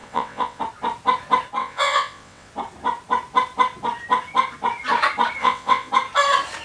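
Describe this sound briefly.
Chickens clucking in quick, repeated notes, broken by a few short pauses and a few brief knocks.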